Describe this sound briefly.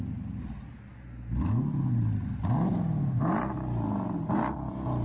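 Dodge Durango's 5.7-litre Hemi V8, with Vibrant mid resonators, an X-pipe, the rear resonators deleted and 5-inch tips, revved in about five quick throttle blips. Each blip rises sharply and falls back toward idle, with a short settle at idle between the first blip and the rest.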